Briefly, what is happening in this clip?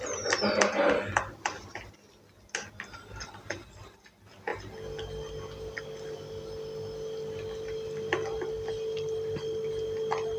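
A hand beating besan (gram flour) batter in a bowl.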